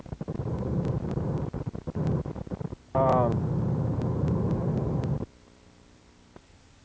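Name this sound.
wind noise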